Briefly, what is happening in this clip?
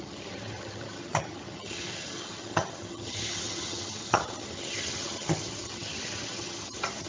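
Pulppang batter sizzling faintly as it fills the hot wells of a cast-iron pan.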